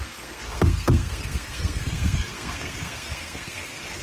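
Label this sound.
wind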